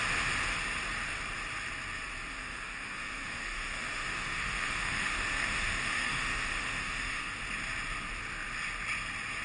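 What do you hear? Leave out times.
Air rushing past an onboard camera on an Easystar 2 RC plane in flight, with the plane's electric pusher motor and propeller running steadily underneath.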